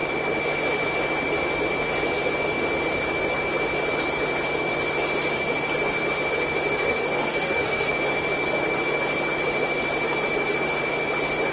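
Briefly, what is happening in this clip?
Aquarium air pump and filter running: a steady hum and hiss with a constant high-pitched whine over it.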